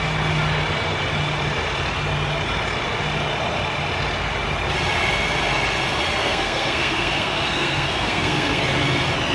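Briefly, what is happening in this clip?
Cordless drill running with a foam polishing pad, buffing polish onto a plastic headlight lens.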